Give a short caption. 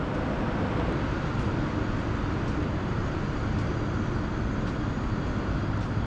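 Steady outdoor city background noise, a low rumble with a hiss.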